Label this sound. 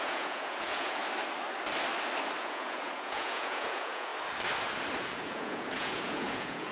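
fireworks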